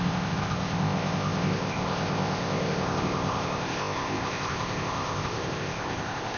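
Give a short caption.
A John Deere tractor pulling a CLAAS Quadrant 5300 large square baler while baling straw: a steady engine hum over a dense noise from the baler's machinery.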